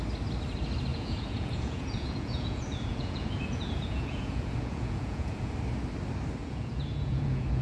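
Steady low outdoor background rumble with a run of short, quick bird chirps, each falling in pitch, about a half to three and a half seconds in and one more near the end. A brief low hum rises over the rumble about six and a half to seven and a half seconds in.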